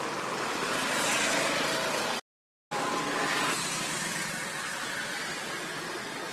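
Steady motor-vehicle engine noise with a broad hiss over it, broken by a half-second cut to silence about two seconds in.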